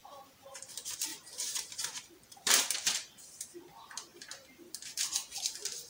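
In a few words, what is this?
knife cutting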